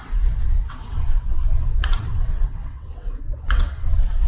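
Computer mouse clicking three times at spaced intervals while selecting an item on screen, over a faint steady low hum.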